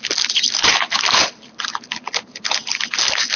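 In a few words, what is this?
foil wrapper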